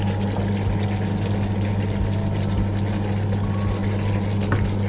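Beef in thick sauce simmering in a frying pan on a hob, a soft bubbling hiss over a steady low hum. A faint click near the end.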